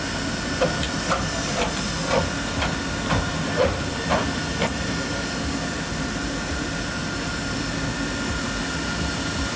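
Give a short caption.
Electric Atlas humanoid robot at work handling engine covers: a steady hiss with a faint high hum runs throughout.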